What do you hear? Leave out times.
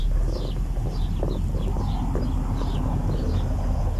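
A bird chirping over and over.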